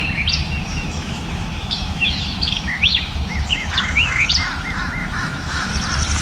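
Several small birds calling and singing, with short chirps, a run of repeated notes, and quick rising whistles, over a faint low rumble.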